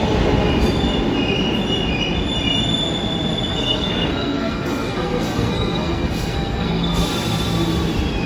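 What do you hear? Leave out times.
New York City Subway train pulling into an underground station.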